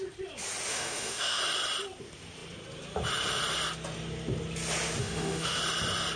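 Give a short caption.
Firefighter breathing through a self-contained breathing apparatus mask.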